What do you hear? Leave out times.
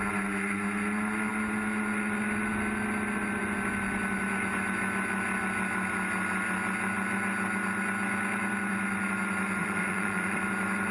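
Tricopter's electric motors and propellers running with a steady drone, recorded on the aircraft.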